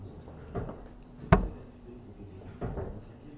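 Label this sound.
dartboard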